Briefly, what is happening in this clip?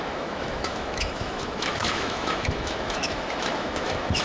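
Sharp cracks of badminton rackets hitting the shuttlecock during a men's singles rally, coming at irregular intervals. Duller thuds of players' feet on the court come in between, over the low murmur of a hushed arena crowd.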